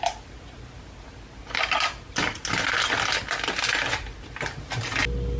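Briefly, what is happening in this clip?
Small clicks and taps of things handled on a kitchen counter.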